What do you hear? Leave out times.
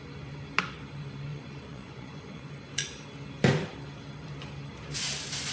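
Kitchen handling sounds over a steady low hum.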